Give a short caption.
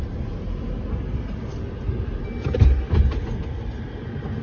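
Jeep Gladiator crawling up bare slickrock, heard from inside the cab: a steady low engine and drivetrain rumble at crawling speed.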